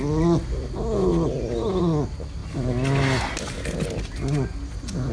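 A dog whining: about six short, low whines, each rising and then falling in pitch.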